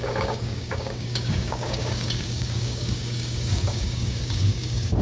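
Diced onions sizzling in melted butter in a frying pan, a steady hiss with small crackles. A brief thump near the end.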